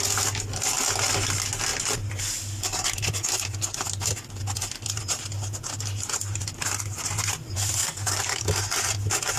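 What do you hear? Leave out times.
Parchment baking paper crinkling and rustling in irregular crackles as hands press and crimp pastry dough in a paper-lined pan, over a low steady hum.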